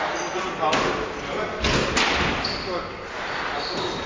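Squash ball struck by rackets and hitting the court walls during a rally: three sharp hits, the last two close together, ringing in the enclosed court.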